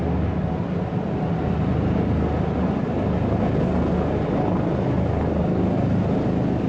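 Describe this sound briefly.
Intensive-care transport rescue helicopter lifting off and climbing away: a loud, steady rotor and turbine-engine noise.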